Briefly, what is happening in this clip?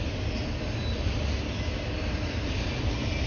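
Double-stack intermodal freight cars rolling past on the rails.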